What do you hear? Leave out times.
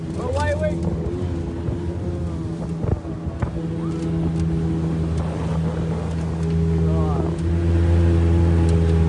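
125 hp outboard jet motor on a flat-bottom riveted aluminium boat, running under power and heard from on board.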